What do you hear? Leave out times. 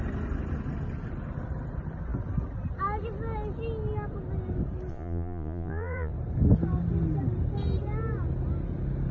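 Steady road and engine rumble of a moving car, heard from inside the car.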